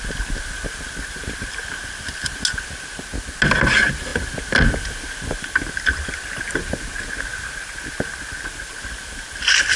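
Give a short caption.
Paddle strokes of a sit-on-top kayak: the blades splashing and dripping in the water at an irregular pace, with a few sharp knocks.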